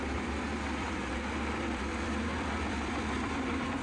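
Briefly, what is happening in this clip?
Heavy diesel engine of earthmoving machinery running steadily, with a deep, even hum.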